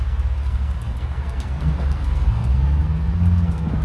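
Outdoor ambience of light rain, with faint scattered ticks of drops over a steady low rumble. A faint low hum comes in about two and a half seconds in.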